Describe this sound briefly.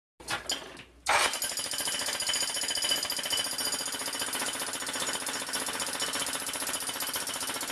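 Corded electric demolition hammer chiselling up a concrete floor slab, a fast, continuous hammering.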